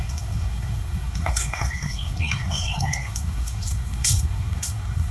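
Brush pile of branch clippings burning, crackling with scattered sharp pops; the loudest pops come a little over three and a half seconds in and just before the end. A low steady rumble runs underneath.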